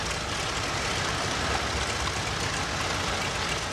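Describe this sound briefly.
The Mitsubishi A6M Zero fighter's Nakajima Sakae 14-cylinder twin-row radial engine idling steadily on the ground, propeller turning.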